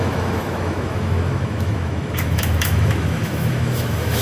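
Light clicks of metal parts being handled as an AC servo motor is fitted onto an aluminium CNC axis frame. A few come about two and a half seconds in and one near the end, over a steady low hum.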